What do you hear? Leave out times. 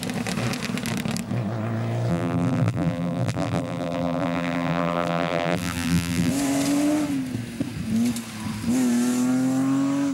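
Several rally cars in turn revving hard through a loose-surface corner: engine pitch climbs steeply, cuts off and falls again with each gear change and lift.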